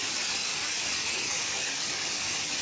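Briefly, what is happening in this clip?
Steady hissing noise of automated connector assembly machines and vibratory bowl feeders running.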